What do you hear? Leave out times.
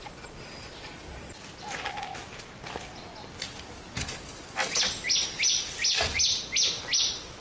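Hollow bamboo ladder poles being struck repeatedly as rungs are knocked into place.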